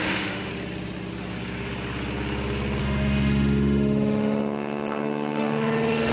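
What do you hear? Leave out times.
Boeing Stearman biplane's radial engine and propeller running through an aerobatic display, the drone gliding up and down in pitch and loudness as the plane manoeuvres and passes.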